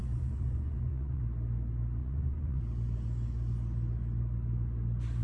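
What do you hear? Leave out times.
Steady low hum of building ventilation.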